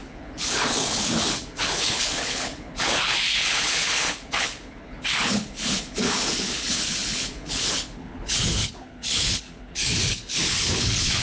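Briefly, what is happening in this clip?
Compressed-air blow gun hissing in many short on-and-off blasts, blowing loose grit and debris out of a car's engine bay.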